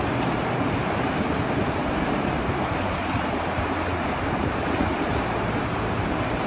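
Fast river rapids rushing: a steady, even noise of whitewater close by.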